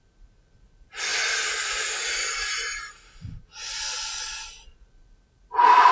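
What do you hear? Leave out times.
A man's heavy breathing from the exertion of clubbell swings.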